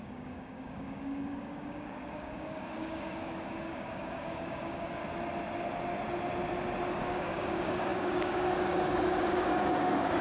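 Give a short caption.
PKP EP07 electric locomotive accelerating away with a passenger train, its traction motors giving a whine that slowly rises in pitch.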